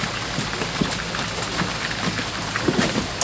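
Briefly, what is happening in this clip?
Light rain pattering, with scattered faint drips and ticks over a soft steady hiss.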